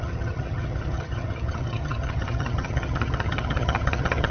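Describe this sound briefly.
Small narrow-gauge diesel locomotive running with a rapid, even engine beat that grows louder as it comes near.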